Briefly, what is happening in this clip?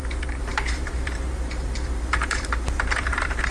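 Typing on a computer keyboard: irregular runs of quick keystroke clicks with short pauses between them, over a steady low hum.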